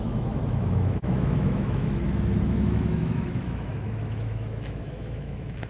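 A passing motor vehicle rumbling: it builds to a peak about two and a half seconds in and then fades away.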